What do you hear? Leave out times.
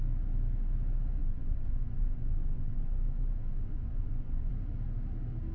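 Electric express train running, heard from inside a private compartment: a steady low rumble as it pulls out and gets under way.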